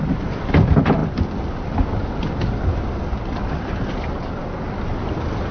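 Wind rumbling on the microphone over the steady wash of the sea around a small fishing boat. A few louder knocks and gusts come about a second in, and another near two seconds.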